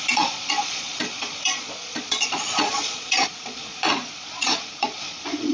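White plastic spatula scraping and tapping against a nonstick kadhai, about twice a second, as chopped onion, tomato and green chilli-ginger-garlic paste fry in oil with a steady low sizzle. The paste is being sautéed until the oil separates.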